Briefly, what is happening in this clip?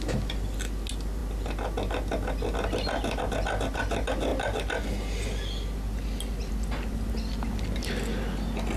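A scriber scratching a marking line on a 6 mm metal plate.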